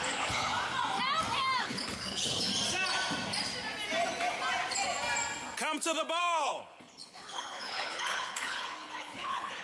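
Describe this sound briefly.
Basketball dribbling on a hardwood gym floor during play, with voices of players and spectators in the background and the echo of a large hall.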